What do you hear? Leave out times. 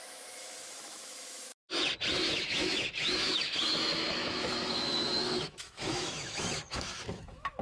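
Cordless drill driving a 70 mm hole saw through a van's double-skinned side wall.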